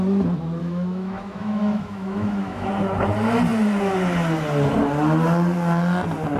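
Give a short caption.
Rally cars passing one after another, among them a Skoda Fabia R5. Each engine revs hard, its pitch dropping sharply on each downshift into the corner and climbing again as the car accelerates away.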